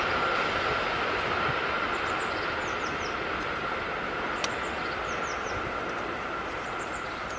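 Passing train receding from a level crossing, its rolling noise fading steadily away.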